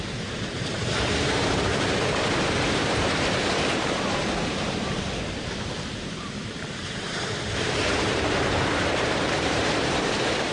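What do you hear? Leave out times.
Ocean surf: waves washing in and drawing back.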